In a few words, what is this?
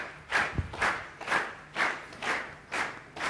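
audience clapping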